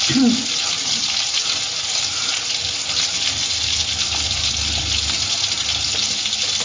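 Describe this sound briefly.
Mushrooms frying in a pan on the stove, a steady sizzle.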